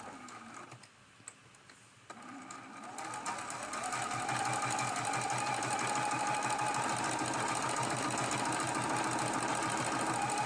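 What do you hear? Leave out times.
Domestic sewing machine sewing fabric with a straight stitch in stop-start runs.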